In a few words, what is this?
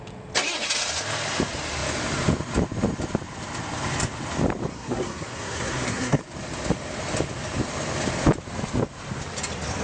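car engine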